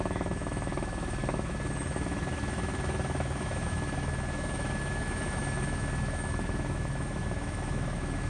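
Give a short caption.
Helicopter in flight heard from inside its cabin with the door open: loud, steady rotor and engine noise with a thin steady whine above it.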